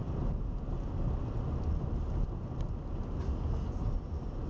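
Steady low rumble of a moving car's engine and tyres on a wet road, heard from inside the cabin.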